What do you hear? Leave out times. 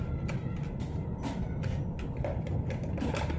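A plastic doll being scrubbed and handled with a toy bath scrubber over a plastic bucket: irregular soft rubbing with many small clicks and knocks.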